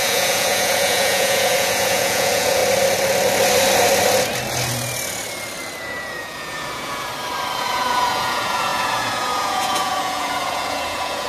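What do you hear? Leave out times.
Abrasive cut-off saw cutting through a rusty 3-inch steel pipe.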